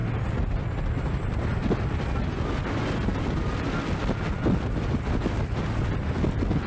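Loud, steady wind on the microphone over the engine and water noise of a fast tour boat, heard from its open deck.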